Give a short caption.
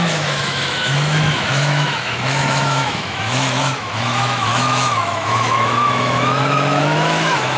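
Big-tired mud truck's engine revving hard, its pitch stepping up and down again and again with the throttle.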